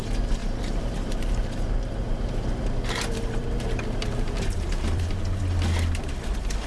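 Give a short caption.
Toyota LandCruiser 200 Series V8 driving up a steep, sandy four-wheel-drive track.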